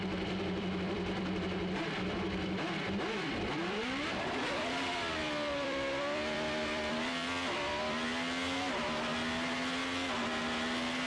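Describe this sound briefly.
Formula 1 car engine heard from on board.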